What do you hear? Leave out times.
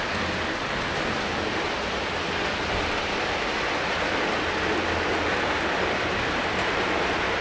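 Several Lionel O gauge passenger trains running on three-rail track.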